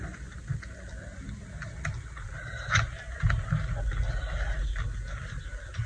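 Glue stick being rubbed over paper on a journal page: faint rubbing and handling noise with a few soft taps, loudest from about three seconds in.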